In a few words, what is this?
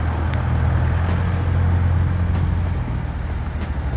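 car engine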